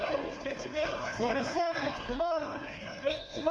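Shouted wrestling coaching: a man yelling "lock it" over and over in short repeated calls, over the background noise of a gym.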